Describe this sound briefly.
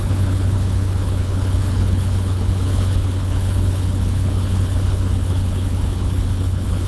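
Kitfox light aircraft's engine and propeller droning steadily, heard from inside the cabin with wind noise.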